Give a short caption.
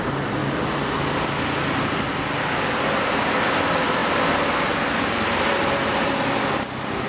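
Diesel truck engines labouring uphill under load, a loud steady drone.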